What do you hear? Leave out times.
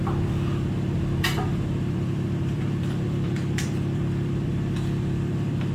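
A steady low hum with a few light, separate clicks and taps from a knife cutting a piece of bread on a wooden board and the bread being pressed into a small baking mould.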